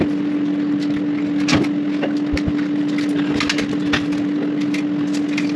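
Small sharp clicks and taps of a screwdriver working the terminals of a thermostat wall box to free the old wires: a few scattered clicks, two close together about three and a half seconds in, over a steady low hum.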